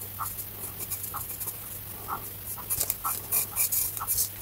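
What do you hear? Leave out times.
Carbon pencil scratching faintly on hot-pressed paper in short, quick strokes.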